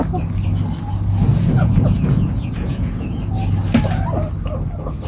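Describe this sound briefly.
Domestic hens clucking softly, with a few short higher calls, over the faint rustle of a hand stirring wood-chip litter.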